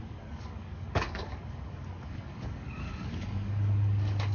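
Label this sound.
metal clank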